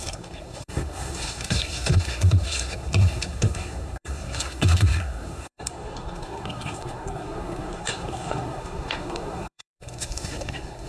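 A hand swishing and slapping shallow water in the bottom of a stainless-steel top-loading washing machine tub, with low thumps and, later, a few sharp clicks.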